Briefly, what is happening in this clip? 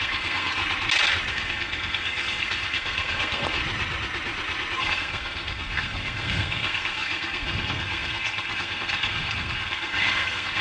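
Motorcycle engine idling quietly and steadily.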